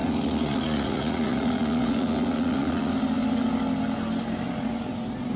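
Racing kart engines running at high revs in a steady drone as the karts race, the pitch dipping slightly near the end.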